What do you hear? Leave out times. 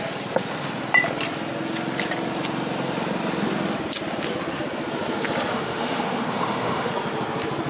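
A small engine running steadily in the background, with a few sharp clicks.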